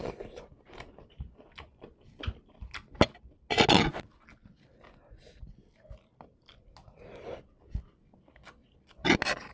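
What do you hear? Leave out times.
Close-miked eating of bamboo shoots in coconut milk with corn and rice: chewing with many wet mouth clicks and smacks.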